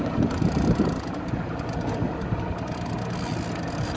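Mercury outboard motor idling, a steady low rumble.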